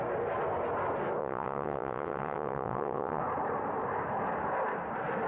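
Aircraft flying over from an air base, a loud, steady rushing noise with no breaks.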